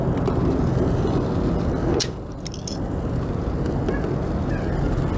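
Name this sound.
tongs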